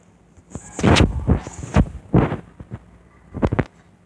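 A handful of dull thumps close to the microphone, about five in all: the loudest about a second in, then two in quick succession near the end.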